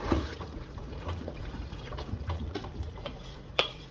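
Pot of stew simmering on the stove, with many small irregular bubbling pops and one sharper click near the end.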